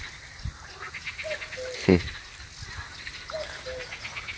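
A bird calling a short two-note call that falls in pitch, repeated about every two seconds. A single brief louder sound comes about two seconds in.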